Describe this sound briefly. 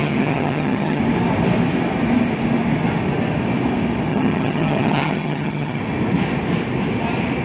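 Indian Railways Humsafar Express passenger coaches rolling along the platform.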